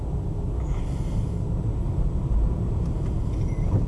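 Steady low rumble of a car driving on the road, road and wind noise with no changes in pitch.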